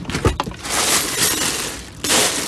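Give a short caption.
Plastic carrier bag rustling and crinkling as it is handled and unwrapped.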